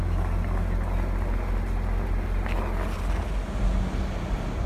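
South Western Railway Class 159 diesel multiple unit pulling out past the platform, its underfloor diesel engines giving a steady low rumble. About halfway through, the rumble turns rougher and uneven as the train draws away, with some wind on the microphone.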